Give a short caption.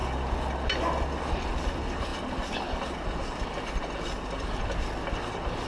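Bicycle rolling along an asphalt road, heard from on the bike: steady wind and road noise with constant small rattles and clicks from the bike and its fittings.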